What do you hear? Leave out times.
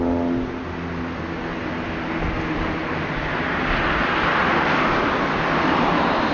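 Road traffic on a multi-lane city road.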